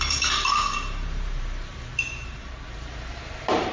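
A spoon stirring salt into a cup of water, clinking against the cup several times in the first second, then a single ringing clink about two seconds in and a sharper knock near the end.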